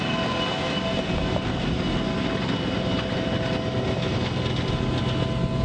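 John Deere harvester with a corn header driving past close by: a loud, steady diesel engine rumble with several steady whining tones from the machinery over it.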